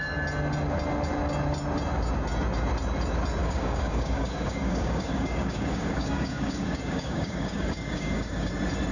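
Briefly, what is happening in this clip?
Several Union Pacific diesel locomotives passing close by through a grade crossing.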